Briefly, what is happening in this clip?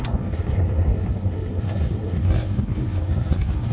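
Steady low rumble of a moving vehicle heard from inside, with knocks and rustles from a phone being handled and carried.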